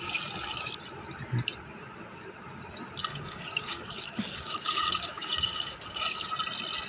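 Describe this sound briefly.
Milk sharbat poured in a stream from a bowl into a glass pitcher, splashing into the liquid already inside as the pitcher fills.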